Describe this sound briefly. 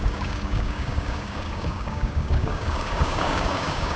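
Small sea waves washing and splashing against a rocky shoreline, with wind buffeting the microphone.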